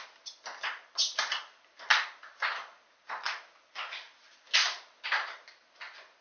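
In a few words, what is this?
footsteps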